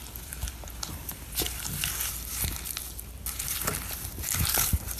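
Spatula stirring foam-bead slime in a glass bowl: wet, crackly squishing with irregular sharp clicks as the beads and glue are mixed.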